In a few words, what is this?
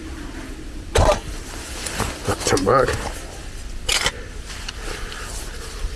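boiling water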